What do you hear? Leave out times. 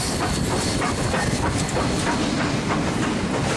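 Two BB18¼ class steam locomotives double-heading a train past close by.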